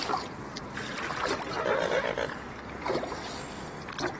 Montereau-Fault-Yonne, France - Swans
On the river Seine, swans come and want to eat me.